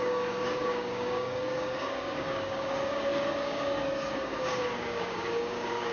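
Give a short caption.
A motor-driven machine switches on abruptly and runs loud and steady, with a humming pitch that wavers slightly up and down over a noisy whir.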